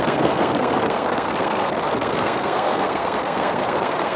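Train running at speed, heard from an open door: a steady rush of wind over the microphone mixed with wheels rolling on the rails.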